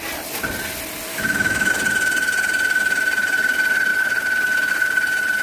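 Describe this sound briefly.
CNC lathe turning a metal part under coolant spray.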